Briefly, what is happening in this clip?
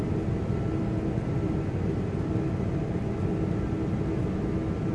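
Steady cabin noise of a jet airliner in flight: an even rumble of engines and airflow, with a faint steady hum and a thin higher whine running through it.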